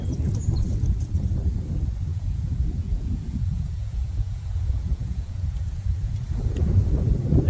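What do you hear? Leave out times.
A single shot from a barebow recurve (Gillo GT riser, Win & Win NS-G limbs).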